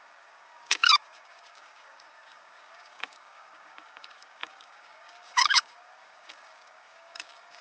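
Hand wire stripper and crimping pliers working on thin motorcycle harness wires: two short, sharp squeaky scrapes, about half a second in and again about five and a half seconds in, with small clicks and rustles of handling between.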